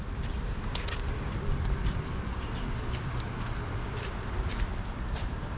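Street ambience: a steady low rumble of distant traffic with scattered short clicks of footsteps on stone paving.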